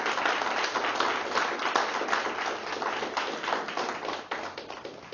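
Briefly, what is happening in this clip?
Audience applauding.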